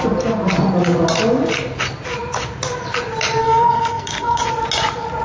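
Metal spoon scraping and clinking against a ceramic bowl while stirring a coarse salt, chili and dried-shrimp mixture: a quick, uneven run of scrapes and clicks.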